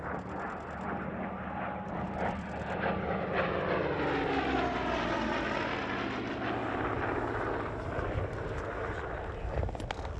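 A Goodyear FG-1D Corsair's 18-cylinder Pratt & Whitney R-2800 radial engine and propeller in a low flypast. It grows louder as the plane closes in, then drops in pitch as it passes, and begins to fade near the end.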